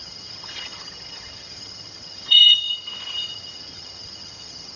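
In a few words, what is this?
whistle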